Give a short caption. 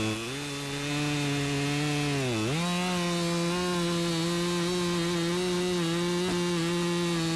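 Two-stroke chainsaw cutting a large white oak log, its revs repeatedly dipping and climbing back under load.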